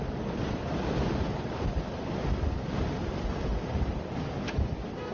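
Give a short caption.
Wind rushing in through an open window of a moving car and buffeting the microphone, with road noise underneath and several heavier low thumps of wind on the microphone.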